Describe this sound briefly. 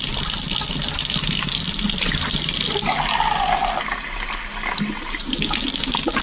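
Kitchen tap water running over and through a Dyson Micro 1.5kg vacuum's filter held under the stream, splashing into the sink.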